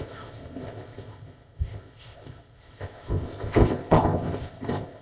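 Cardboard packing boxes being shifted and pulled out of a large shipping carton: cardboard scraping and rustling with a few knocks, quiet in the middle and loudest in the second half.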